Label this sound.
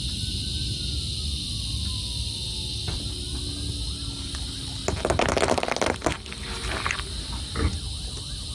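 car tyre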